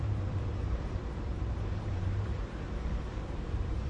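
Steady low rumble of water churning out of the hydroelectric dam's turbines, a constant low hum under a rush of water.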